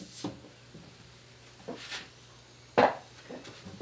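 Light handling knocks of a hose-fed steam needle being worked into an acoustic guitar's neck joint, with one sharper brief noise about three seconds in.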